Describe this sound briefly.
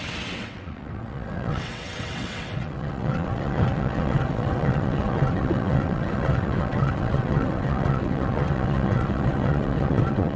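2ZAGAL diesel locomotive's engine running steadily as it moves slowly along the platform.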